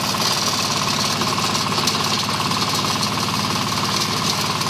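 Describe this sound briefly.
Mini tractor's small single-cylinder diesel engine running steadily under load while its rear rotary tiller churns through stubble-covered soil.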